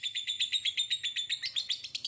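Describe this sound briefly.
Fischer's lovebird giving a long, rapid chattering trill.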